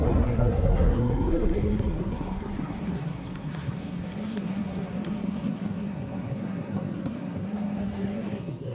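A car rolling in and stopping, with a loud low rumble at first, then its engine running with a steady hum that stops shortly before the end.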